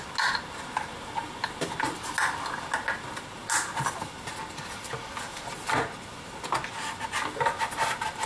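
Hands handling cables and parts inside an opened IKEA Eneby 20 speaker's plastic housing: irregular sharp plastic clicks and taps, with light rubbing and cable rustle between them.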